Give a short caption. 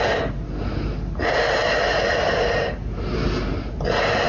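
A woman in labour breathing slowly and deeply to cope with her contractions.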